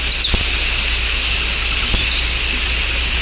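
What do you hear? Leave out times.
Tropical forest ambience: a steady chorus of insects with many short, high chirps repeated in runs, and small birds calling, over the low, steady rush of a small stream.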